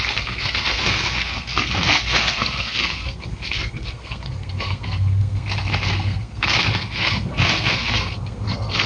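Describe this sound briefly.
Clear plastic bag crinkling in irregular bursts as it is handled close to the microphone.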